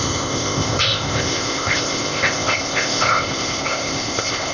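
Steel ladle stirring ridge gourd curry in a steel pot, clinking and scraping against the pot with one ringing knock about a second in and lighter clicks after, over the steady sizzle of the cooking.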